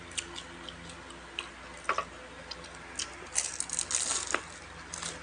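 Eating sounds at a table: scattered small clicks and smacks of chewing, with a short scratchy crunch about three and a half seconds in, over a steady low hum.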